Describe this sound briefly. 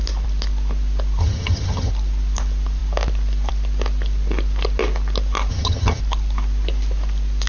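Close-miked biting and chewing of dry pieces of edible clay sold as 'cookies', dipped in a soft wet clay paste.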